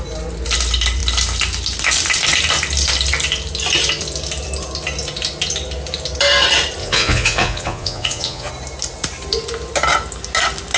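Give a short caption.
Whole spices and dried red chillies crackling lightly in hot oil in a non-stick kadai, with scattered scrapes and clicks of a metal spatula stirring them.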